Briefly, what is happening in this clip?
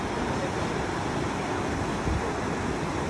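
Steady rush of a fast-flowing river over rapids, whitewater churning over rocks.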